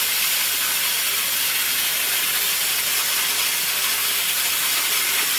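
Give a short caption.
A180 stone-disc corn grinder, driven by a 2.2 kW electric motor, running steadily while cracking corn kernels into grits.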